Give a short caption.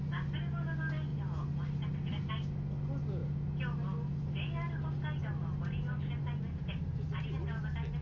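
Steady low diesel engine hum heard from inside a moving vehicle.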